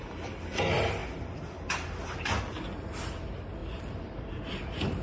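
Knife blade scoring drywall along a marked line: a series of short scraping strokes, the first, about a second in, by far the loudest.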